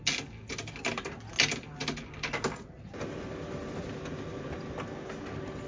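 Coins dropped one after another into an Envisionware coin-op payment box, clinking and rattling for about three seconds. Then the printer starts running with a steady whir as it feeds a printed sheet out.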